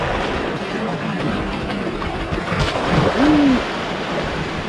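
Sea surf washing steadily against rocks on the shoreline, with a short shout from one of the anglers about three and a half seconds in.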